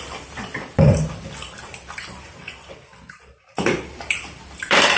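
A bottle of sauce being handled: shaken so the sauce sloshes, knocked down on the table about a second in, then its cap worked open with a sharp click near the end.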